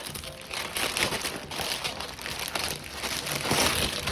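Clear plastic packaging crinkling and rustling as hands peel it open and slide out a folded shopping bag. It grows loudest about three and a half seconds in.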